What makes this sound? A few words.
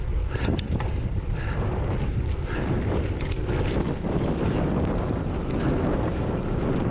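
wind noise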